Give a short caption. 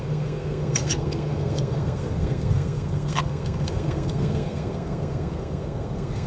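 Car in motion heard from inside the cabin: a steady low engine and road rumble.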